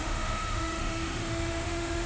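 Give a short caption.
Porsche Cayman GT4 race car's 3.8-litre flat-six heard from inside the cockpit, accelerating hard through the gears.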